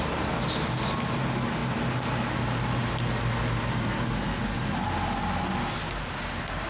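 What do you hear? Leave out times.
High-pitched insect chirping, a fast, even pulse that keeps up steadily.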